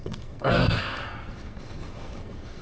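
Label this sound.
nose blowing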